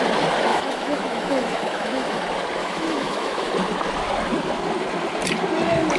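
Shallow creek water running steadily over rock. A single short sharp tap comes about five seconds in.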